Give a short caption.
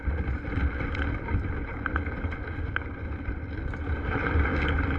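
Kayak hull crunching and scraping through a sheet of thin pond ice, with many sharp cracks and ticks of breaking ice.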